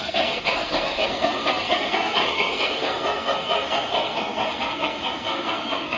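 G scale model steam locomotive chuffing steadily at about three beats a second over a constant hiss, growing slightly fainter as it pulls its passenger cars away.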